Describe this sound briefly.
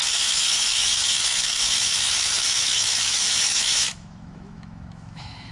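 Cordless electric ratchet running, spinning out the 10 mm coil-pack screws with a steady, hissy whir.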